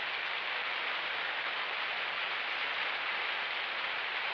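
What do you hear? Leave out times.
Steady rain falling on rooftops and outdoor surfaces, an even hiss with no let-up.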